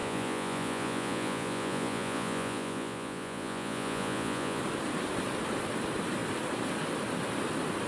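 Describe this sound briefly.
River rapids rushing over boulders.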